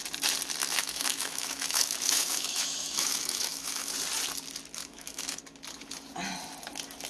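Clear plastic wrapping around a rolled diamond painting canvas crinkling and rustling as it is handled and turned over.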